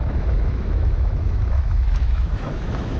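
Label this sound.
wind noise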